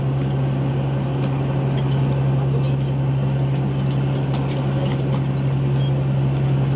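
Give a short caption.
Squid-jigging boat's machinery running with a steady low hum, with scattered light clinks and clicks over it.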